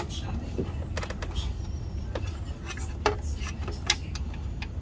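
Scattered light metallic clicks and clinks of intake hardware and a metal bracket being handled and fitted by hand, over a steady low hum.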